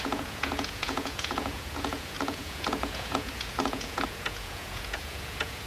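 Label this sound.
clock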